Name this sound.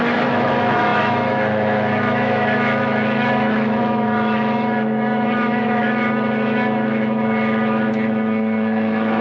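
ship horn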